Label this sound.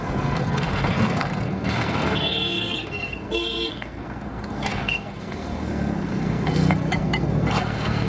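traffic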